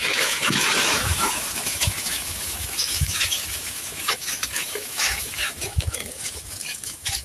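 Goat kids feeding on a pile of fresh leafy branches: the leaves rustle as they tug at them, loudest about half a second in, with many small sharp crunches and snaps from nibbling and chewing.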